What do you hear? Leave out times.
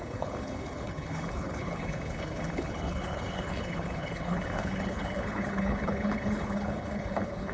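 Box truck's engine running as it pulls away.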